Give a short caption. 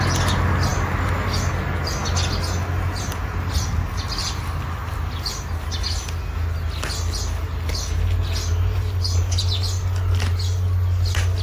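Small birds chirping in quick, repeated short calls over a steady low hum.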